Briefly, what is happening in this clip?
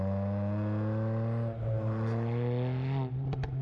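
Ford Fiesta ST Mk8's turbocharged 1.5-litre three-cylinder engine, breathing through a Milltek aftermarket exhaust, pulling hard through the gears. The pitch climbs in each gear and drops back at each upshift.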